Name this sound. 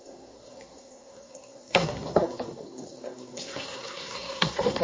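toy sink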